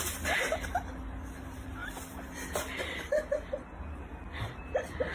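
A cat giving a few short mews, with a single knock about two and a half seconds in.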